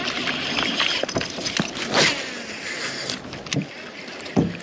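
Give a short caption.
Sounds of fishing from a small boat.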